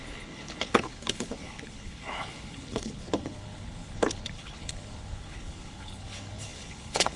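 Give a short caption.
A freshly landed crucian carp being handled and unhooked on wooden pier boards: a scatter of short sharp knocks and slaps.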